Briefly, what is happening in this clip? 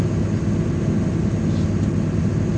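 MAZ-103 city bus heard from inside the passenger cabin while driving: a steady low engine and road rumble that grows gradually louder over the stretch.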